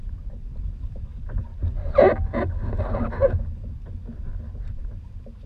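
Low, steady wind rumble on the microphone and water moving around a sit-on-top kayak, with a cluster of brief rustles and knocks around the middle as a smooth-hound shark is handled on the angler's lap.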